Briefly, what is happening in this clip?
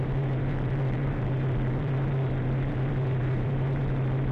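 Kawasaki ZX-10R's inline-four engine through a de-catted aftermarket exhaust, loud and holding a steady pitch as the bike cruises at constant speed.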